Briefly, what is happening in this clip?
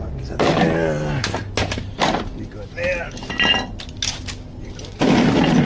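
Metal hand tools clattering and clinking as they are put away into a toolbox, an irregular run of sharp knocks, some left ringing.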